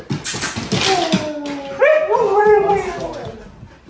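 Huskies whining and yowling: a falling whine about a second in, then a louder, wavering howl-like call about two seconds in that rises and falls in pitch, over some rustling.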